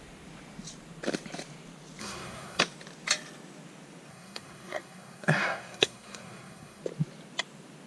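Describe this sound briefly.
Irregular light clicks and knocks, with a few short rushes of noise.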